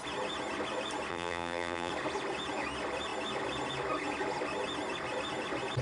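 A LulzBot 3D printer printing: its stepper motors whir in short, quickly changing pitches as the print head darts around the bed, over a steady hum.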